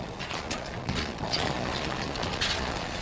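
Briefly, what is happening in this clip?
Platform tennis rally: solid paddles popping a rubber ball in several sharp knocks, with the ball bouncing on the court deck and the players' shoes scuffing and stamping on the deck.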